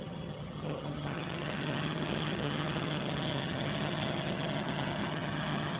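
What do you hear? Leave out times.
JCB 260T compact track loader's diesel engine running as the machine drives about on its tracks, the engine speed rising and falling, with knocks and rattles from the machine.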